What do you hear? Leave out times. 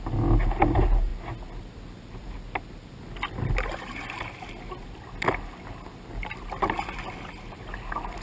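Water lapping and splashing against a kayak's hull as the kayak is paddled across a lake, in irregular small splashes.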